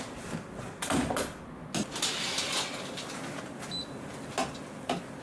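Scattered clicks and knocks as a person moves about a quiet small room, the loudest about a second in, with a brief rustle around two and a half seconds in.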